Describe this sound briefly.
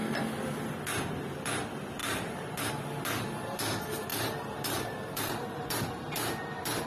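Hand hammer striking a round steel disc seated in a motorcycle wheel's brake drum hub.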